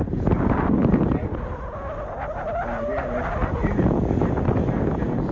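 Steady low rumble of a passenger cruise boat underway, with wind noise on the microphone and faint voices aboard.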